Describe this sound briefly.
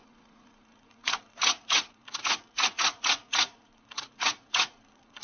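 Typewriter typing on paper.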